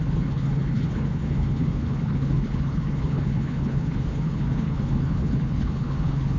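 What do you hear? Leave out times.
Helicopter in flight heard from inside the cabin: a loud, steady drone of engine and rotors with a strong low hum, unchanging throughout.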